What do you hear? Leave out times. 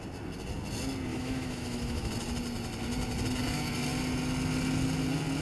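Engines of two ATC three-wheelers revving at the drag-strip start line.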